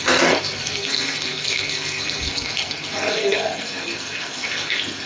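Whole fish shallow-frying in oil in a karahi: a steady sizzle with scattered small pops and crackles, after two sharp knocks near the start.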